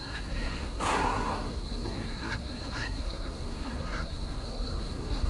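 Geese honking faintly in the distance, a string of short calls, over a low rumble of wind on the microphone, with a brief rush of noise about half a second in.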